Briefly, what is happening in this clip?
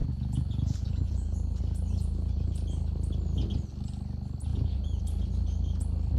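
Hummingbirds hovering at a feeder right on top of the microphone.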